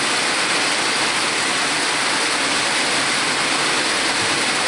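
Steady, even hiss of light rain falling, with no distinct drops or other events.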